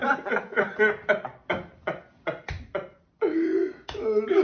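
Several young men laughing hard together in quick bursts, with a sharp smack about two and a half seconds in and long, loud whoops of laughter near the end.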